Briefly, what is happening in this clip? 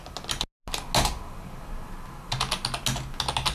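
Typing on a computer keyboard: keys clicking in short bursts.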